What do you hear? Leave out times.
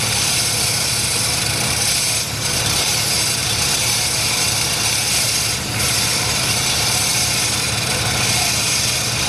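Concrete cutter driven by a Kubota single-cylinder diesel engine.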